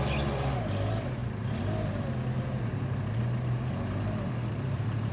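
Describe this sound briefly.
Vehicle engine running steadily under way.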